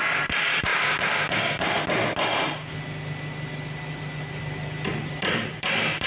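Hammer driving nails into the wooden slats of a pallet crate: a quick run of sharp strikes about three a second, a pause of a couple of seconds, then another run of strikes near the end.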